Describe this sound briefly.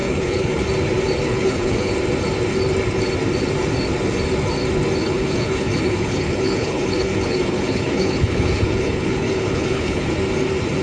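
Waste-tyre pyrolysis plant machinery running: a steady mechanical hum with a constant tone and a light, regular ticking.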